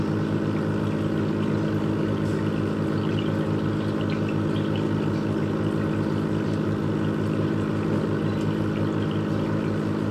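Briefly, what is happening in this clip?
Aquarium filter pump humming steadily, with the water it moves bubbling and trickling.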